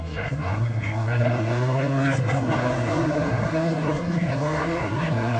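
Several small-capacity stock cars (up to 1800 cc) racing on a dirt track, their engines revving up and down over one another. The sound grows louder about half a second in as the pack comes nearer.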